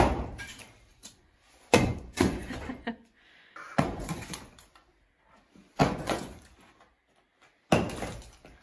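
Sledgehammer blows against a plastered clay-brick dividing wall, five strikes about two seconds apart. Each strike is followed by broken brick and plaster clattering to the floor.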